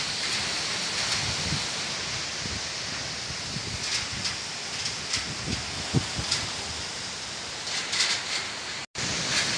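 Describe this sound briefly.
Storm rain and strong gusting wind tossing palm and broadleaf trees, with gusts buffeting the microphone in uneven low rumbles.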